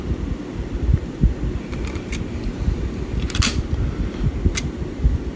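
Low handling rustle of a handheld camera being moved, with a few faint clicks and one sharp click about three and a half seconds in.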